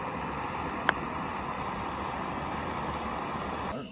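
Gas canister backpacking stove burner running with a steady hiss, with one sharp tap about a second in. The hiss cuts off abruptly near the end.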